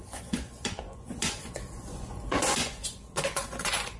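Scattered light clicks and knocks of kitchen handling, the loudest about two and a half seconds in and a quick run of several near four seconds.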